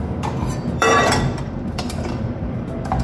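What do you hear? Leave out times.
Stainless steel saucepan and fine-mesh metal sieve clattering as they are handled and set down on the worktop.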